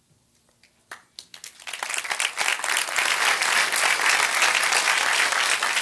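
Audience applauding, starting about one and a half seconds in with a few scattered claps and quickly building to full, steady clapping.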